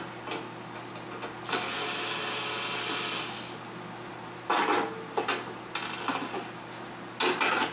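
Cordless electric screwdriver whirring for about two seconds as it backs out a rear-cover screw on a document scanner. From about four seconds in come sharp clatters and clicks of the loosened metal rear cover and screws being handled and lifted away.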